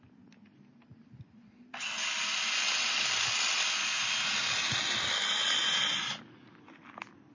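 Cordless drill run against a slate slab: one run cuts off just after the start, then about one and a half seconds in it starts again and whirs steadily for about four seconds with a high whine before stopping.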